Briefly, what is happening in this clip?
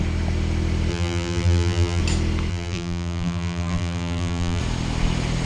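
The engine of a tracked spider lift runs steadily, driving the hydraulics as the boom raises the basket.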